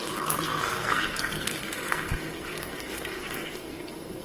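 Thick chocolate milkshake poured from a mixer-grinder jar into a tall glass, a faint steady splash of liquid filling the glass that thins out in the second half as the pour slows.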